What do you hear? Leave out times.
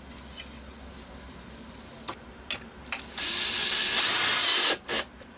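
Cordless drill driving a self-tapping sheet metal screw through thin sheet metal into a wooden block. There are a few light clicks.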